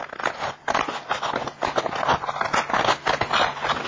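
Scissors snipping slits into a thin cardboard packet used as a pattern template: a string of irregular sharp snips with paper crinkling as the card is handled.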